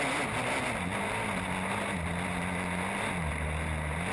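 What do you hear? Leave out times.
Sport ATV engine ridden hard at high revs, the pitch climbing and dropping back again and again as the throttle is worked and gears change.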